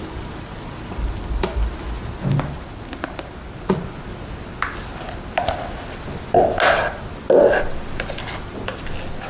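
Kitchen utensils handled around a glass mixing bowl of cake batter: scattered soft taps and scrapes, then a couple of louder knocks with a brief ring a little past halfway.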